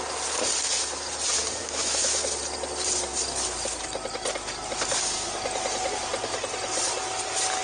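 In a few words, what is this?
footsteps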